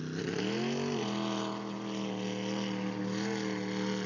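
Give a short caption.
Big-block Ford V8 in a lifted mud-bogging pickup running wide open through a mud pit. It is held at high revs with a couple of jumps in pitch.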